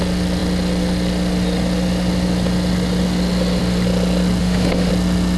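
Domestic cat purring steadily and quietly over a constant low electrical hum, with a small click near the start and another near the end.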